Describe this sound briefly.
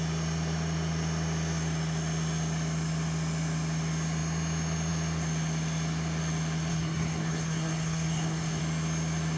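LS MT1-series compact tractor's diesel engine running at a steady speed while its backhoe digs.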